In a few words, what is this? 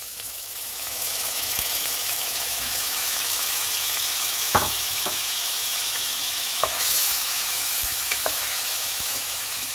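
frying beef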